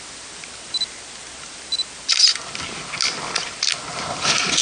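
Sharp clicks and knocks of hiking poles and hands handling a body-worn camera, starting a little over two seconds in and bunching together near the end.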